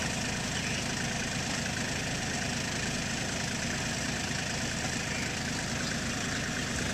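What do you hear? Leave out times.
Compact farm tractor engine idling steadily.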